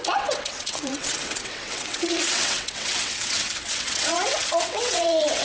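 Clear cellophane gift-basket wrap crinkling as children's hands grab and pull at it, with irregular crackles.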